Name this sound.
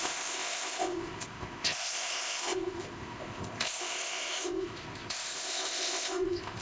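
welder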